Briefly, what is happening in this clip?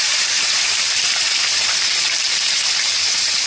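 Tomato pieces and whole spices sizzling in hot oil in a kadai: a steady hiss.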